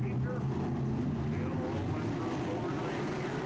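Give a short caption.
A pack of dirt-track modified race cars' V8 engines running hard in a heat race, several engine notes overlapping and rising and falling in pitch as the cars drive through the turns and pass by.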